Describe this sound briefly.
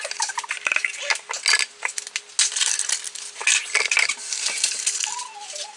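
Flour being tipped from a plastic measuring cup into a fine-mesh metal sieve: irregular rustling and scraping, with sharp clicks and taps of the cup and spoon against the sieve.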